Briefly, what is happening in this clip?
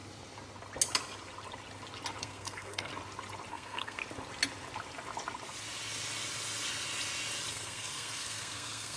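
A thickly rolled round of bánh tiêu dough deep-frying in hot oil in a stainless steel pot.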